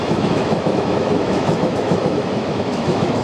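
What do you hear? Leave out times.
Freight train of container wagons running past close by, with a steady heavy rumble and the clickety-clack of wheels over the rail joints.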